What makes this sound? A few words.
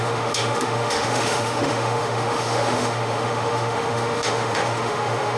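simmering pot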